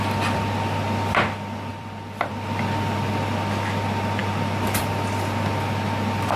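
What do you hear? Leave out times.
Kitchen knife cutting through peeled bottle gourd (lau) on a wooden chopping board.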